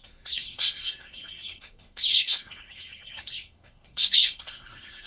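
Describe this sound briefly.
Pet budgerigars chattering.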